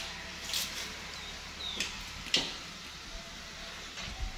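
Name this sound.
sipping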